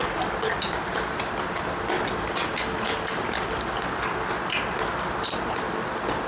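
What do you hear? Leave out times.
Chewing crunchy seasoned pickled radish (danmuji muchim), with irregular crisp crunches and clicks from the mouth.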